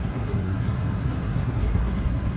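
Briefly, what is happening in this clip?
City street traffic: a steady rumble of car engines and tyres going by.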